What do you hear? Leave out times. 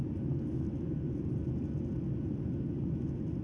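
Steady low roar of an airliner's jet engines and the airflow over the fuselage, heard inside the cabin at a window seat over the wing as the plane climbs after takeoff, with a faint steady hum on top.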